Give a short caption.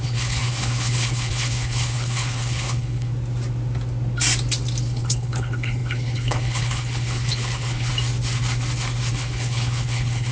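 Razor scraping through shaving lather and two to three days' stubble, a dense rasping texture of repeated strokes, over a steady low hum.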